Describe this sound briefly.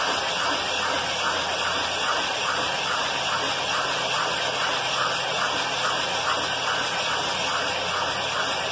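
Briggs & Stratton 5 HP flathead cylinder head rubbed back and forth on sticky-backed sandpaper over a flat surface: a steady, gritty rasp as its gasket face is lapped flat.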